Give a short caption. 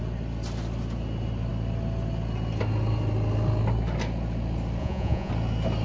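Diesel engine of a JCB 3DX backhoe loader running steadily at work, with a few sharp knocks and clanks from the machine.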